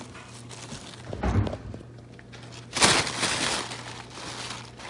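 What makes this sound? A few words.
tissue paper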